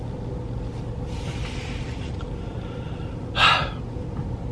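A man breathes out softly, then gives one short, sharp gasp about three and a half seconds in, over a steady low hum inside a car.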